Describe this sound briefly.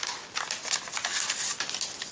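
Plastic blister packaging and card of a Hot Wheels blister pack crinkling, clicking and tearing as it is opened by hand.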